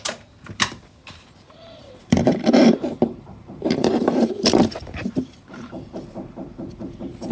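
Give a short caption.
A hand screwdriver turning screws in a speaker's black plastic panel: runs of fine ticks as the screws turn, broken by sharp clicks and knocks as the screwdriver and part are handled on a wooden desk.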